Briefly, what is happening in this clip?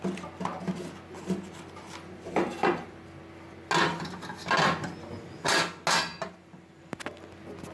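Irregular clicks and knocks of a sheet-metal breaker enclosure, its cover and plastic miniature circuit breakers being handled and fitted together by hand, over a faint steady hum.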